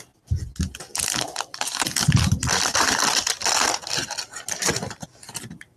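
Trading cards handled with gloved hands: a few light clicks, then dense rustling and sliding of card stock from about a second in, fading near the end.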